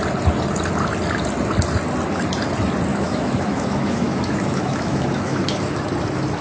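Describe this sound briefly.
Small decorative tabletop fountain: water trickling and splashing steadily, with small drips.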